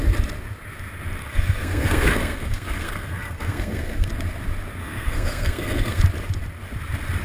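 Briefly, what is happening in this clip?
Skiing or riding gear sliding and scraping over packed snow on a fast downhill run.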